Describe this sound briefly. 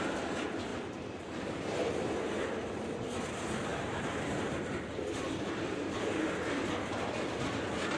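Freight train rolling steadily past: the steel wheels of container-loaded flatcars clattering over the rail joints with a continuous rumble.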